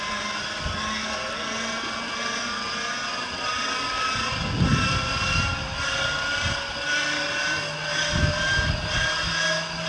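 Starter of a 1000 hp aircraft radial engine being spun up: a whine that rises slowly and steadily in pitch while the engine itself is not yet running, with a few dull thumps.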